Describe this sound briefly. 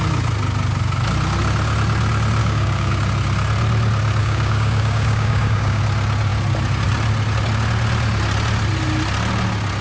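Case backhoe loader's diesel engine running steadily as the machine drives slowly forward.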